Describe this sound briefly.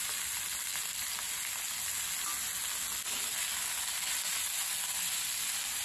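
Sliced bitter gourd with onion and green chillies frying in hot oil in a pan, a steady sizzle while it is stirred with a wooden spatula.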